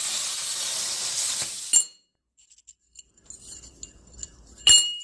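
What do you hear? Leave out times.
CNC plasma cutter torch cutting metal plate.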